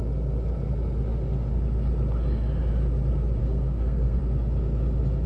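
Steady low background rumble with a faint hiss and no distinct events.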